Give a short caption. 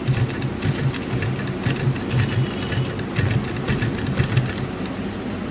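Ahmar 95-T-10 sewing machine running steadily while stitching fabric, with a rapid, even ticking from the needle and feed mechanism.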